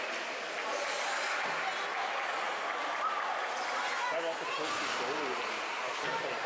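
Indistinct chatter of many spectators talking at once in an ice rink, no single voice clear, at a steady level.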